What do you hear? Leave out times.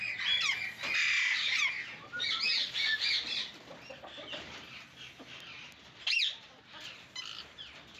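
Plum-headed parakeets calling: quick runs of short, high, curving chirps and squawks in bursts.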